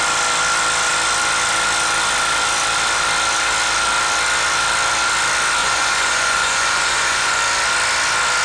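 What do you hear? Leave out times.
Hilti SID 2-A 12-volt brushed impact driver hammering without a break as it drives a long wood screw into a pressure-treated 6x6, labouring under heavy load. It makes a loud, steady rattle with a high ringing tone that holds the same throughout.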